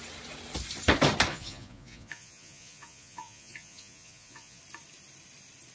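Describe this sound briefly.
Thin stream of water trickling from a bathroom tap into a sink.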